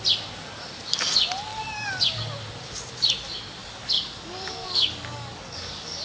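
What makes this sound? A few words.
bird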